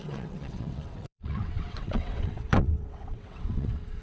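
Wind buffeting the microphone aboard a small open boat at sea, with a faint steady hum. The sound drops out for an instant about a second in, and a sharp knock sounds a little past the middle.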